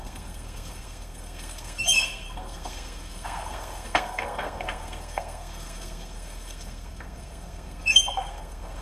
undulating chain...coast guard wharf at Donghae...